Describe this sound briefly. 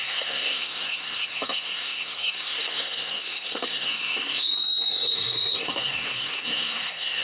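Long-reach drywall sander with dust-extraction hose sanding joint compound on a ceiling and wall.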